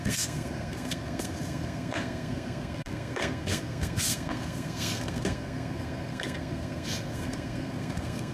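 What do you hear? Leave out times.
Laptop case parts being handled and set down on a workbench.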